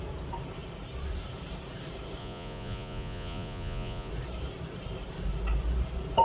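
Chopped tomatoes sizzling in hot oil in an aluminium pressure cooker while a wooden spatula stirs them. A short, loud pitched sound comes near the end.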